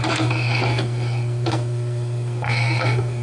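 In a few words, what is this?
toy buttons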